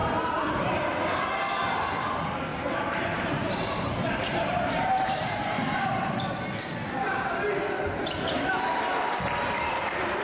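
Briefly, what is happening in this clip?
Live sound of a basketball game in a large gym: a basketball bouncing on the hardwood court under indistinct voices of players and spectators, echoing in the hall.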